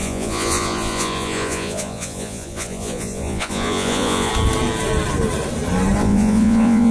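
Cattle mooing: three long, steady moos, the last and loudest starting about five and a half seconds in.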